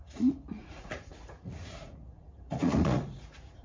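Knocks and bumps of household objects being handled, a small one about half a second in and the loudest cluster just before three seconds in.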